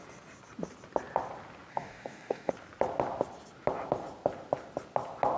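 Marker writing on a whiteboard: a quick run of short squeaks and taps of the marker tip, starting about a second in and stopping shortly before the end.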